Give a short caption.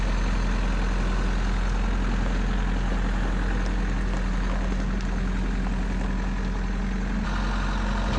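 Engine running steadily at idle.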